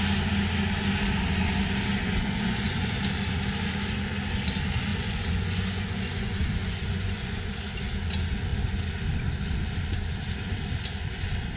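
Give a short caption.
Versatile 550 Delta Track tractor's 15-litre Cummins diesel running under heavy load while pulling a 14-bottom moldboard plow, over a steady hiss.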